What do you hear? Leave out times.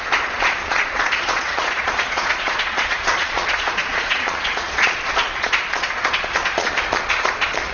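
Sustained applause from a concert audience, with the choir members and conductor on stage clapping along, a dense, steady wash of hand claps.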